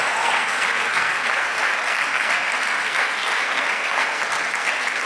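A congregation applauding steadily, a dense crackle of many hands clapping.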